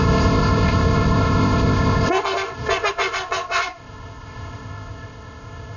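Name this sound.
truck horn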